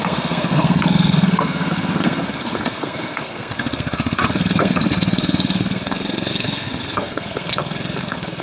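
Motorcycle engine running at low speed as the bike rolls slowly over a loose wooden-plank bridge. Irregular knocks and clacks come from the planks. The engine grows louder about half a second in and again around the middle.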